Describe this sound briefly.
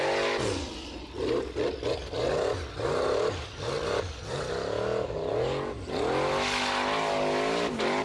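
Formula Offroad race buggy engine revving hard under full load on a steep hill climb.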